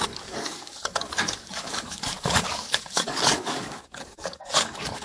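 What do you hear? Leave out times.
Cardboard being cut and torn inside a cardboard box: irregular scraping and crackling with many sharp snaps, muffled and boxy from inside the box.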